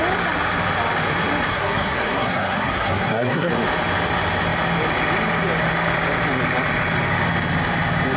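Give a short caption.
Radio-controlled model truck's sound module playing a diesel truck engine idling, a steady low hum throughout.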